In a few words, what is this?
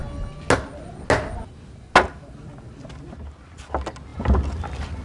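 knocks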